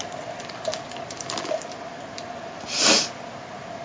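A short, sharp sniff about three seconds in, amid faint clicks and taps of small objects being handled.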